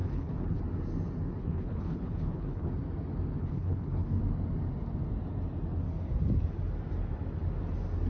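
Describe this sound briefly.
Road and engine noise heard inside a moving car's cabin.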